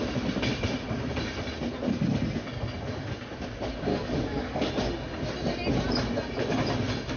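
Passenger express coach wheels rolling over the rails at slow speed, heard from inside the coach through an open barred window. A continuous rumble with irregular clacks and knocks as the wheels cross rail joints.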